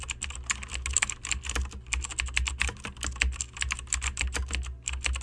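Fast typing on a computer keyboard: a dense, irregular stream of key clicks with a couple of brief pauses, over a low steady hum.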